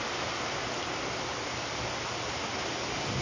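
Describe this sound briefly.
Heavy rain pouring steadily onto pavement and puddles, a dense even hiss.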